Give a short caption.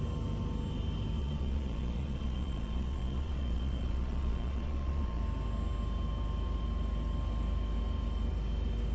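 Steady engine drone inside a small aircraft's cabin in flight: a deep, even rumble with a few steady whining tones over it, unchanging throughout.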